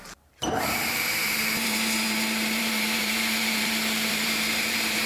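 Sliding table saw running: its motor and blade make a steady mechanical hum with one constant tone. It comes in abruptly just under a second in and holds steady.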